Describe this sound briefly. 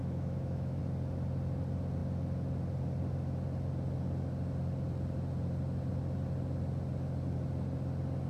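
Small private plane's engine and propeller heard inside the cabin in flight: a loud, steady drone with a strong low hum that does not change.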